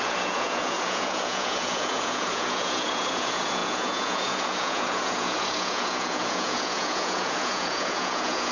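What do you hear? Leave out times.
Lockheed L-188 Electra's Allison 501 turboprop engines running on the ground during start-up.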